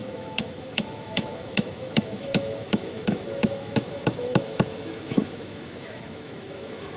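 Back of a hatchet hammering a thin wooden stake into sandy ground: about sixteen sharp knocks over five and a half seconds, coming faster as it goes. Insects buzz steadily underneath.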